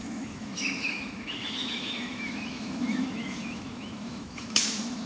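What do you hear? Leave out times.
Woodland songbirds singing in short repeated notes and trills over a quiet forest background.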